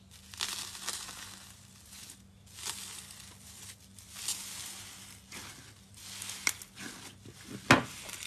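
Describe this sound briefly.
Slime being pressed and squeezed by hand: crinkling of foil-wrapped slime and wet squishing, over a steady low hum.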